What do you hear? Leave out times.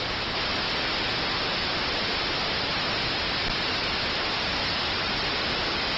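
Loud, steady static hiss filling the audio track, unchanging.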